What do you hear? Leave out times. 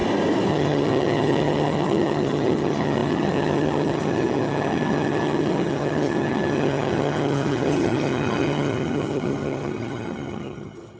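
A train running past on the rails.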